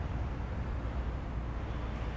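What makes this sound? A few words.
road traffic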